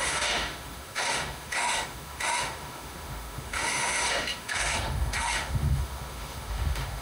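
Braun wheelchair lift's hydraulic unit running, cutting off about half a second in, then running again in a series of short spurts, with a low rumble underneath in the second half.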